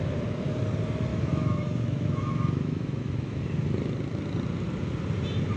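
Congested road traffic at close range: many motorcycle engines and bus engines idling and creeping forward together, a steady, loud mix of engine noise with no single event standing out.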